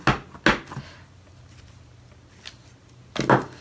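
A clear acrylic stamp block knocking on the tabletop as a photopolymer stamp is pressed onto an envelope and lifted. Two sharp knocks come within the first second, then it is quiet for about two seconds, and two more knocks come near the end.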